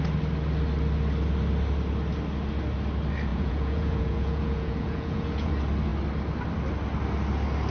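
Road traffic at a city intersection: a steady low engine rumble with a faint hum over it, from vehicles idling and moving nearby.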